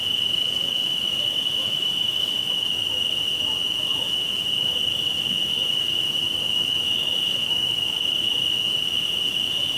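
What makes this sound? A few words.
cricket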